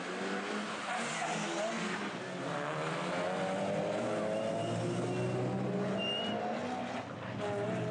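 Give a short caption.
A sports car's engine heard from trackside as it laps a tight circuit, revving up through the gears and dropping back over and over, with tyres squealing in the corners.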